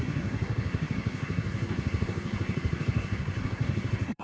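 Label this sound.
engine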